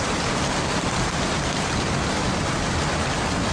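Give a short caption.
Steady heavy rain pattering down.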